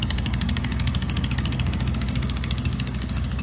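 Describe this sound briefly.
Garden pulling-tractor engine running.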